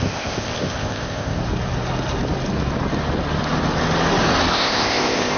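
Wind rushing over a bicycle-mounted camera's microphone while riding, with a bus coming up from behind and overtaking. Its engine and tyre noise grow steadily louder, peaking about four to five seconds in.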